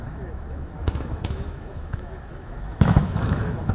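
Several sharp bangs over street noise and voices, the loudest coming as a close pair about three seconds in.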